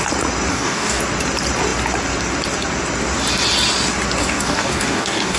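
A dog faintly chewing and nibbling a tough piece of whelk meat held in fingers: scattered small clicks.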